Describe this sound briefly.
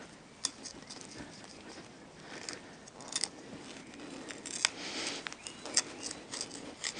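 The tip of a Cold Steel Survivalist knife being twisted back and forth to drill a hole: irregular scraping and rasping with scattered sharp clicks.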